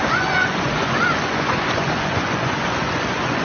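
Fast-flowing muddy stream rushing over rocks, a steady even rush of water.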